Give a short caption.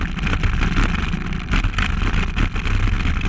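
Wind buffeting a handlebar-mounted action camera's microphone as a mountain bike rolls over a dirt trail, with tyre noise and rattling from the bike.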